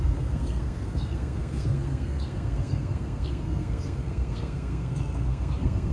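A small bird chirping repeatedly in short, quick falling notes, about one or two a second, over a steady low rumble.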